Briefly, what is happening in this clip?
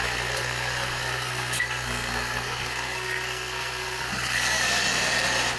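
Diesel engine of a Komatsu D20P small crawler bulldozer running steadily under work.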